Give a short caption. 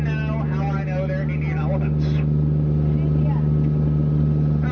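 Steady low drone of a Jungle Cruise tour boat's engine running under way, with a man's voice talking over it in spells.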